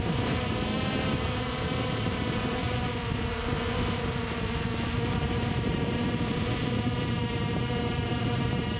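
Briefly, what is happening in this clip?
Walkera TALI H500 hexacopter in flight: its electric motors and propellers give a steady, loud whine.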